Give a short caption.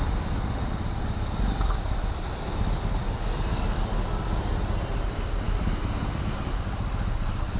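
BMW R18's 1,800 cc boxer-twin engine idling steadily, its sound likened to a ship's engine.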